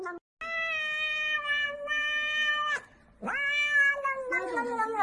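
A cat meowing: a short call, then a long drawn-out meow held steady for about two and a half seconds, followed by more calls that slide down and waver in pitch.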